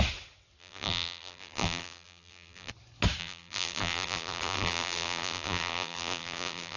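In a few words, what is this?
chopping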